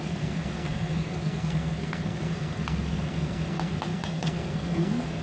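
Wooden spatula clicking and scraping against a wok as dollops of yogurt go in over the chicken and vegetables, a few sharp knocks clustered about three and a half seconds in. Under it a steady low mechanical hum runs throughout.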